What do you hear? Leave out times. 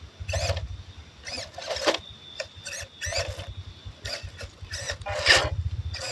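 WPL C24 RC pickup crawler's small electric motor and gearbox whining in repeated short bursts as it is throttled up over a rock.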